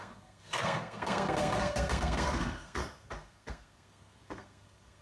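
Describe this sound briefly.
Kitchen cookware and cupboards being handled: a string of knocks and clicks.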